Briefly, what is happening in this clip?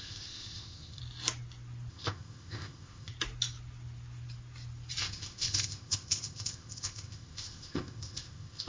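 Blue painter's tape being peeled off the edges of a watercolour painting: a run of short tearing rips as the tape lifts from the paper.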